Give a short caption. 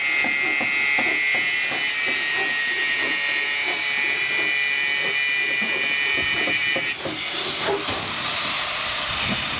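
Electric angle grinder with an abrasive cut-off disc cutting steel rebar, running with a steady high whine and many short knocks underneath.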